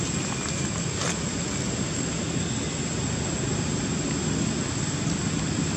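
Steady outdoor background noise: a constant low rumble with a thin, steady high whine over it. It cuts out completely for about half a second near the end.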